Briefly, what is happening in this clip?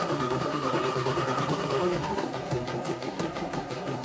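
CNY E900 computerized embroidery machine stitching a design: a fast, even chatter of needle strokes over a steady motor whine.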